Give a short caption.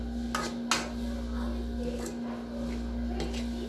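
A spatula scraping and knocking against a wok as vegetables are stir-fried.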